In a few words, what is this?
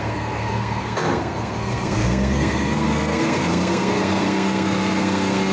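reach stacker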